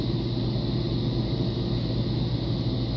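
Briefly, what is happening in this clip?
Steady low hum with a faint hiss: background room noise, unchanging throughout.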